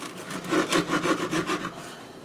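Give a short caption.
Serrated bread knife sawing through the crust of a baked bialy.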